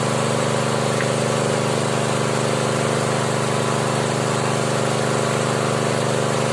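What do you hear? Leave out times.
Small engine-driven water pump running steadily at an even speed, pushing water through a hose into the drill pipe of a hand-bored well.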